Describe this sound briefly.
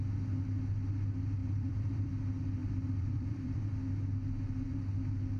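Thrush crop-duster's 750 hp Pratt & Whitney turboprop engine and propeller heard from the cockpit in flight: a loud, steady drone with a low hum that holds even throughout.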